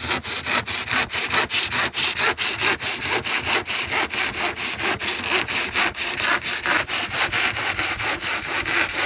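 Handsaw cutting through a thick foil-faced rigid foam insulation board, with fast, even back-and-forth strokes and a dry rasping hiss on each stroke.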